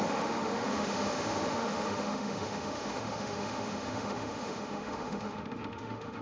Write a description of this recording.
Next the sound of the malt mill grinding the malt. Heinerscheid, Cornelyshaff, Brauerei, Schrotmühle mit Malz, Dann das Geräusch von der Schrotmühle, die das Malz mahlt. Heinerscheid, brasserie, remplissage du malt, Son suivant : le malt moulu dans le moulin.